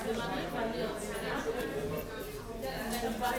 cologne, körnerstraße, cafe sehnsucht
inside cafe sehnsucht on an afternoon - busy talking, steps and coffe machine sounds, a child
soundmap nrw - social ambiences and topographic field recordings